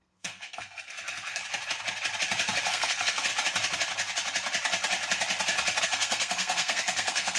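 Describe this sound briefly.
Metal spoon-shaped whisk beating eggs in a plastic bowl: rapid, even strokes of wire clattering against the bowl.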